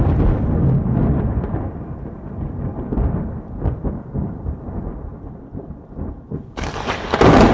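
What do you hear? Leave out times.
Thunderstorm: steady rain with repeated rumbles of thunder.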